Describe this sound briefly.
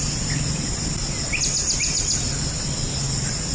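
Insects keep up a steady high-pitched buzz.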